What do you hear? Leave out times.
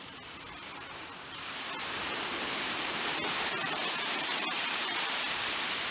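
Ocean surf washing up a sand beach.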